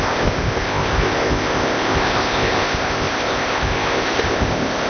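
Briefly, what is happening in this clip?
Ocean surf breaking and washing over sand around shore rocks, a steady rush with wind gusting on the microphone.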